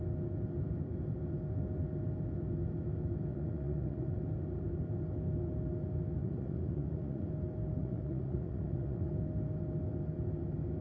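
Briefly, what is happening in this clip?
Airliner cabin noise during the climb after takeoff: the steady drone of the jet engines and rushing air, loud and unchanging, with a constant hum of a few tones over a low rumble.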